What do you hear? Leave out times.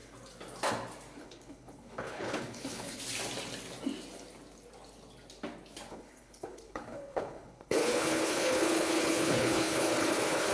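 Bosch electric pressure washer running, its motor humming steadily under the hiss of the water jet.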